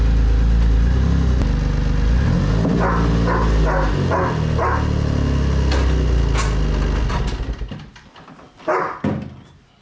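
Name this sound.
UTV engine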